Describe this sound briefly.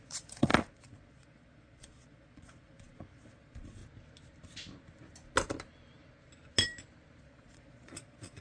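Small tools and parts being handled on a workbench during holster building: scattered clicks, taps and clinks.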